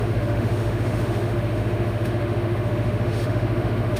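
Small 1977 Superlectric desk fan running steadily: a low electric motor hum with the whir of the spinning blades and a faint flutter, plus an occasional light tick. It rattles on its hardened rubber feet, and its bearings sound scratchy enough that the owner plans to service them.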